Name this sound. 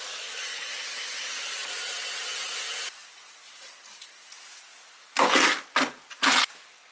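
perfume spray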